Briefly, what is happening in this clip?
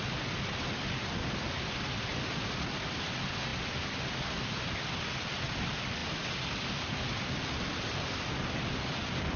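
Steady wind rush over the microphone of a vehicle-mounted action camera at highway speed, with a low engine drone underneath.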